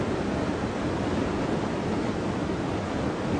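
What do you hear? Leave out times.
Steady rushing of a fast mountain river running white through a narrow rocky canyon, an unbroken roar of water.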